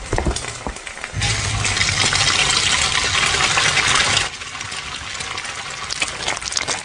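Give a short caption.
Hot oil sizzling and crackling, as in deep-frying.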